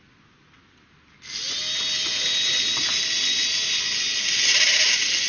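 The electric motor and gears of a Hornby Dublo Co-Co motor bogie start suddenly about a second in and run on the test leads with a steady whirring whine, the wheels spinning while a screwdriver is held in the traction-tyre grooves to clear out old hardened rubber.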